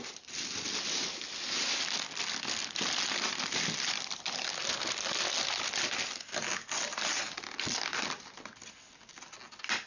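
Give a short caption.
Clear plastic packaging bag crinkling and rustling as it is handled and pulled off a boxed dehumidifier.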